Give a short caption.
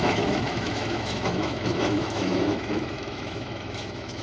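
Mahindra 265 DI tractor's three-cylinder diesel engine running under load as it pulls a seven-disc harrow through sandy soil, growing fainter as the tractor moves off.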